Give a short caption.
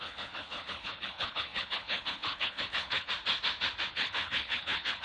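Denver and Rio Grande Western K-36 coal-burning steam locomotive working its train.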